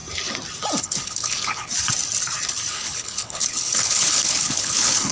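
Dogs play-fighting in dry grass: faint scuffling and rustling of the stalks, with a short falling dog whine about half a second in.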